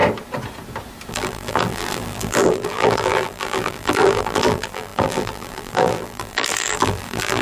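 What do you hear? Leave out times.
Rear plastic cover of an HP Pro 3420 all-in-one computer being prised open by hand, giving many irregular sharp clicks and cracks as it comes away from its latches.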